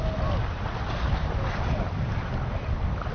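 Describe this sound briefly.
Wind buffeting the microphone over waves washing against jetty rocks.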